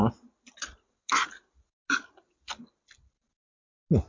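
Close-up chewing by people eating, heard as a handful of short, sharp sounds spread across a few seconds.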